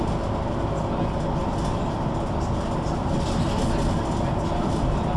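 MAN NG 313 articulated city bus with a six-cylinder diesel engine and ZF automatic gearbox, running steadily with engine, drivetrain and road noise, as heard aboard.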